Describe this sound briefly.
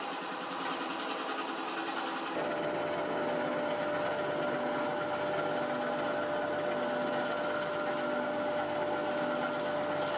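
Wood lathe spinning a poplar blank while a gouge cuts the opening.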